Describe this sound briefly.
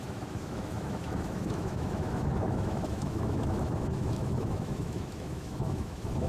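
Thunder rolling over steady rain.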